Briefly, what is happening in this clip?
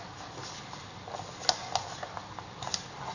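Scattered light clicks and taps at irregular intervals over a faint steady hiss.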